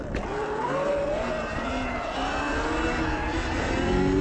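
Sur Ron X electric dirt bike on the move: the electric motor's whine climbs in pitch as the bike speeds up, over a steady rush of wind and tyre noise that grows louder.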